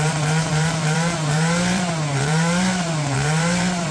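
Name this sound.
brush cutter engine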